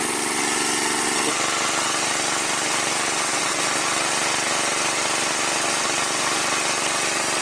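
Small engine-driven water pump running steadily, draining a ditch through its hose.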